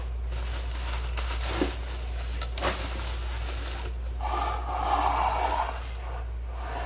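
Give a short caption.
Groceries being handled on a countertop: plastic packaging rustling and items knocking against the counter and bowl, over a steady low hum.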